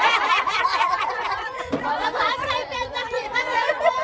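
Several people talking at once close by, their voices overlapping in casual chatter.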